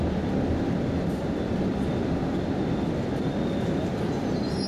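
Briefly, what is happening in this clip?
2007 Siemens Blue Line subway car with GE traction motors running on the rails with a steady rumble.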